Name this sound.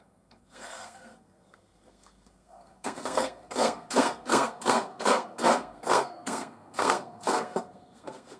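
table saw fence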